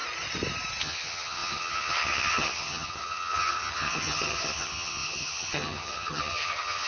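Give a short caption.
Traxxas Rustler RC truck's electric motor and gears whining as it spins through snow.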